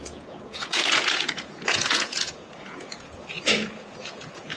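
A small plastic zip-lock bag crinkling in the hands in three short bursts as dry seasoning is shaken and pinched out of it.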